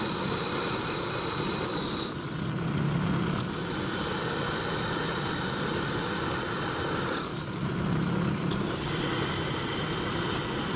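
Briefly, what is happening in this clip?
Pillar drill drilling holes in a cast iron valve chest cover.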